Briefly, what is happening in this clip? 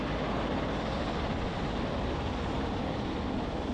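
MV-22B Osprey tiltrotor aircraft flying low overhead: loud, steady noise of the proprotors and twin turboshaft engines.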